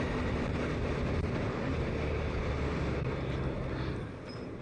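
BMW K1200RS inline-four engine running under way with wind rush. The sound gets quieter about four seconds in.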